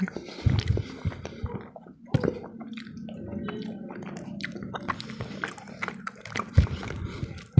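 Wet squishing of boiled rice and masoor dal being mashed and mixed by hand on a plate, with close-up mouth chewing: many small sticky clicks and smacks.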